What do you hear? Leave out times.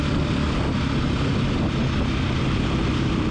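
KTM 450 dirt bike's single-cylinder four-stroke engine running under way.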